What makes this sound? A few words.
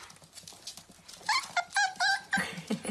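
puppy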